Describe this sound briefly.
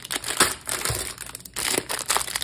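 Wrapping on a giant surprise egg being torn open and crumpled by hand, in two long crinkling stretches, with scattered rustles and clicks between and after.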